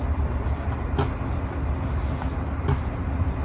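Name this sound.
computer mouse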